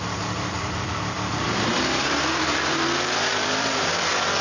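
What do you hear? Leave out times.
Twin-turbo SN95 Mustang running steadily at the drag strip start line.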